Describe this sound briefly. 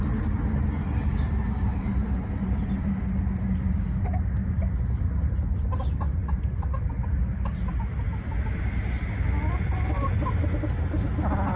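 Chickens with a low rumbling background and a few soft clucks.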